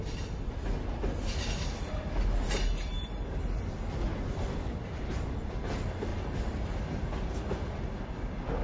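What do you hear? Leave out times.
A freight train of two-tier car-carrier wagons rolling past close by.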